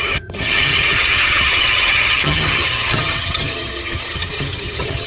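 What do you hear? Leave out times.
Tuna, onion and chili pepper mixture sizzling in a metal pot while being stirred with a wooden spoon.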